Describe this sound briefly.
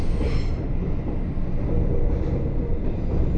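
Inside a RABe 526 (Stadler FLIRT) electric multiple unit rolling through a station throat: steady rumble of wheels on rails, with high-pitched squealing that comes and goes in several stretches.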